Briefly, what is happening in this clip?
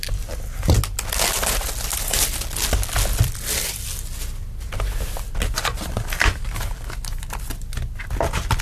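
Hands opening a sealed box of trading card packs.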